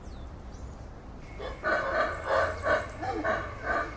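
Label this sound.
animal calls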